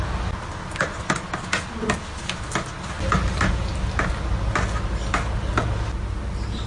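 Silicone spatula clicking and scraping against a stainless steel mixing bowl as thick cream cheese is stirred with sugar: irregular light clicks, about two a second, that stop about five and a half seconds in.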